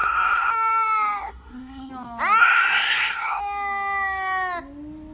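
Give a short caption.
Domestic cats yowling in long, drawn-out cries. Three loud yowls.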